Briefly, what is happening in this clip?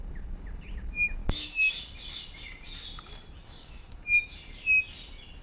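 Wild birds calling: repeated short high notes and brief trills.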